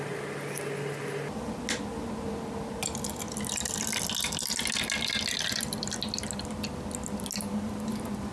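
Water poured from a glass jug into a plastic mould, splashing and trickling. The splashing is loudest about halfway through and thins to lighter spatters near the end.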